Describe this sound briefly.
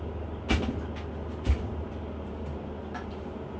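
A scattered series of short knocks and clicks.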